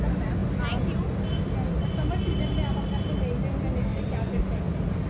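Loud, steady low rumble of street noise, with faint voices above it. A thin high tone sounds about one and a half seconds in and lasts a second or so.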